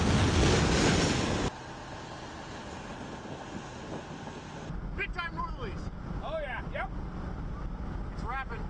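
Loud wind buffeting the microphone, which stops abruptly about one and a half seconds in and gives way to a quieter steady hiss. From about five seconds in, the low steady road and engine rumble of a moving vehicle is heard from inside the cab.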